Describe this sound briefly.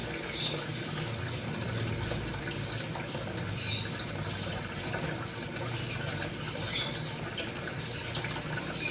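Aquarium filter running: a steady trickle of water with a low motor hum, and small drips and bubbles breaking throughout.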